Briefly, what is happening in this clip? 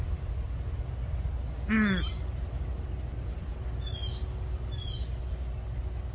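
Birds calling.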